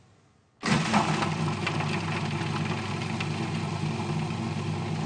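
Electric food processor starting about half a second in and running steadily, its blade chopping spring onions and a clove of garlic.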